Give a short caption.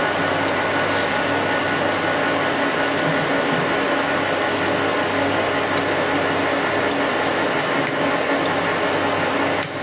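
AMC 1500H crankshaft grinder running, its grinding wheel and workhead spinning the crankshaft, a steady whir with a faint high whine. The wheel is set close to the journal but not yet cutting.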